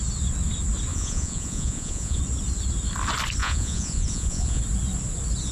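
Small birds chirping repeatedly in open marshland, over a steady high-pitched tone and a low rumble, with a brief noise about three and a half seconds in.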